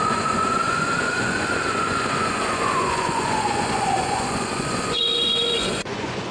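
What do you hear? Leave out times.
A faint siren wailing.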